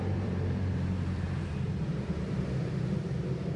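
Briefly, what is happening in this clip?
A steady low mechanical hum and rumble that swells and fades, with a few faint clicks.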